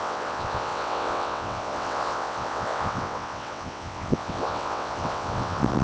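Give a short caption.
Small waves lapping gently on a pebble shore, a faint steady wash that swells and eases. A few low wind buffets on the microphone.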